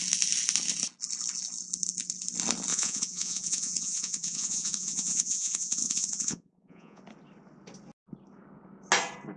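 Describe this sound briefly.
Stick (arc) welding: a few short sharp pops.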